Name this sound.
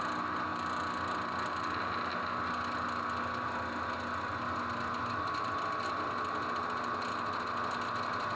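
liftgate motor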